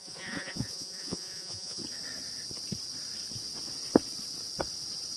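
A steady, high-pitched insect chorus in the forest, with irregular footsteps on a stone-paved trail as a hiker walks uphill; one sharper step or knock stands out a little after halfway.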